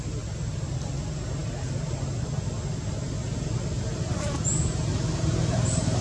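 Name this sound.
vehicle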